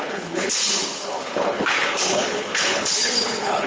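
Steel practice longsword and ginunting blades clashing in a sparring exchange: about five sharp strikes, the one about three seconds in leaving a brief metallic ring. Voices murmur underneath, in a reverberant hall.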